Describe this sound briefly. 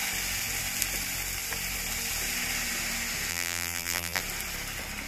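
Yeast batter with chopped vegetables sizzling as it is poured into hot vegetable oil in a frying pan.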